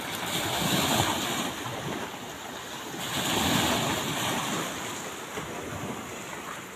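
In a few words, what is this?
ocean waves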